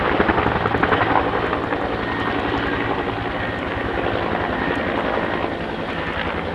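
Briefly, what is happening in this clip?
Firefighting aircraft engines overhead: turboprop air tankers and a Bell medium helicopter's turbine and rotor.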